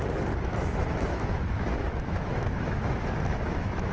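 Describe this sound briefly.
Wind noise from air rushing over the microphone of a small keychain camera mounted on a Dream-flight Alula glider in flight: a loud, steady rush, heaviest in the low end.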